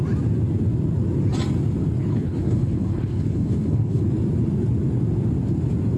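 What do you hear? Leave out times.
Steady jet airliner cabin drone, a deep even rumble of engines and airflow heard from a window seat during descent.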